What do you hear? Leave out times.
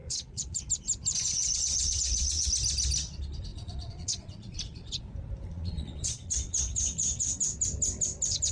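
Velvet-fronted nuthatch calls, male and female.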